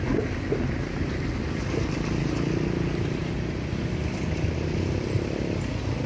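Loaded container freight train rolling away down the track: a steady low rumble of the wagons, with two short squeaks under a second in.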